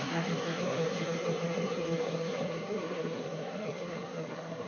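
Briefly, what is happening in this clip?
A GWR diesel multiple unit's engines running with a steady drone as the train moves off along the platform.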